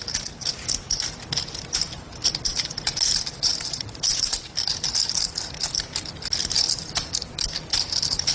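Poker chips clicking together as they are handled at the table, a rapid, irregular patter of small sharp clicks.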